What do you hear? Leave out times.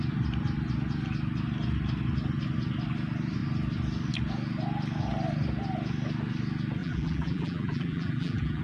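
A person chewing food with a few sharp crunches, over a steady low hum.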